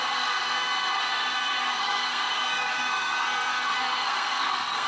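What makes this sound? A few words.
heat gun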